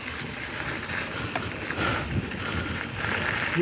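A mountain bike rolling fast down a dirt and gravel trail: its knobby tyres run with a steady, rough rumble over loose ground, and the bike gives a few rattles, one sharp click about one and a half seconds in.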